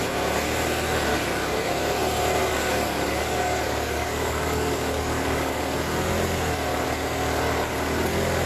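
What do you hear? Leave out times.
ATV engine running at trail-riding speed, its pitch shifting with the throttle.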